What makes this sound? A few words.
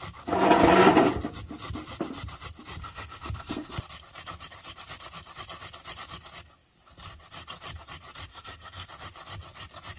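grater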